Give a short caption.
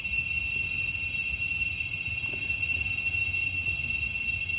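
Steady, high-pitched insect chorus droning without a break.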